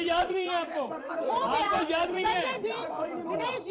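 Several men's voices talking over one another in a heated argument, crosstalk with no single speaker clear.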